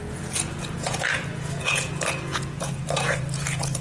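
A spoon scraping and clicking against a ceramic bowl as a wet paste of oil, ginger-garlic paste and ground spices is stirred, in irregular strokes about two or three a second, over a steady low hum.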